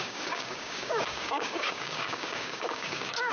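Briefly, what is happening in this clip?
Newborn Golden Retriever puppies suckling at their mother, with many short wet clicks and smacks as they nurse.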